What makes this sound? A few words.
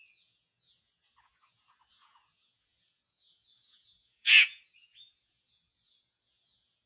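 bird call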